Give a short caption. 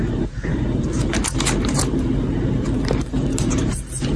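Banknotes and their clear plastic sleeves rustling and crinkling as they are handled and leafed through, with scattered sharp crackles.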